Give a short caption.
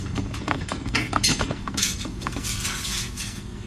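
Irregular clinks and knocks of kitchenware: a wooden spoon working in a pot of mashed strawberries as sugar is added, with a glass measuring cup beside it. A low steady hum runs underneath.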